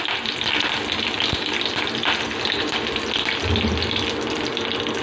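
Curry leaves frying in hot sesame oil in a kadai: a steady sizzle with frequent sharp crackles and pops as the moisture in the leaves spits in the oil.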